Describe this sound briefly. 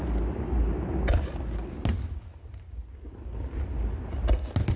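Aerial firework shells bursting: about a dozen sharp bangs.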